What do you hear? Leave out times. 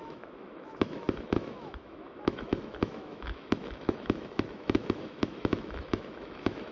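Fireworks display.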